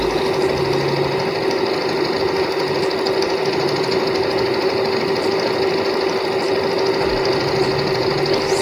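Janome Memory Craft 6000 computerised sewing machine running steadily, stitching a programmed sequence of combined decorative patterns, a zigzag moon design and a mountain design, into cloth.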